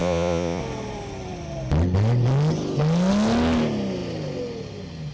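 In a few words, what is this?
car engine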